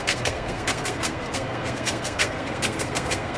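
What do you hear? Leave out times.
A knife chopping on a plastic cutting board.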